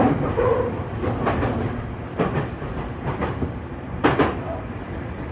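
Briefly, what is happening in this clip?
Toei Mita Line 6500 series train running, heard from inside its front car.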